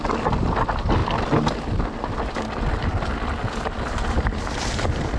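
Wind buffeting the microphone of a mountain bike's onboard camera while riding, with the rattle and knocks of the bike over a rough trail. It eases off slightly near the end.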